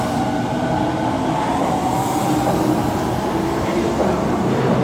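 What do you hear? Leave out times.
Osaka Metro Tanimachi Line subway train pulling out of the station. The motor whine rises in pitch as it accelerates, and the wheel and rail noise grows steadily louder as the cars pass.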